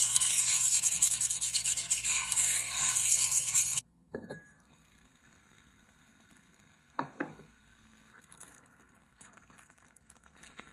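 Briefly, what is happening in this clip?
Korean steamed egg (gyeranjjim) sizzling and bubbling in a ceramic pot over the heat.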